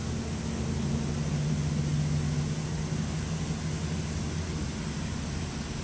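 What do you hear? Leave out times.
Buckingham Fountain's many water jets spraying and splashing into the basin: a steady rushing hiss.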